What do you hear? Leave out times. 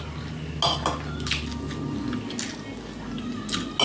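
Metal spoon clinking and scraping against ceramic bowls during eating.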